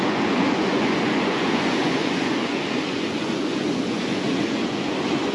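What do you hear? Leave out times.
Ocean surf breaking on a sandy beach.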